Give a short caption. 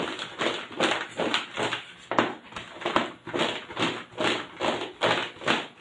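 Fries being tossed and mixed with paprika in a bowl.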